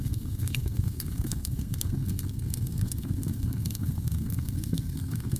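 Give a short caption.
Fire crackling.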